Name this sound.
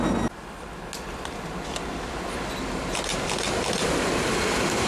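passing train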